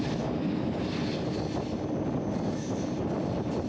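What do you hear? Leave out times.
Double-decker express train running at speed, heard at an open coach door.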